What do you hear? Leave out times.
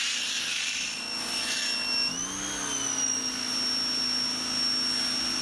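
SUNGOLDPOWER 2200 W electric pressure washer running and spraying.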